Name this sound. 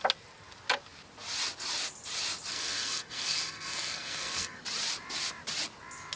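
paintbrush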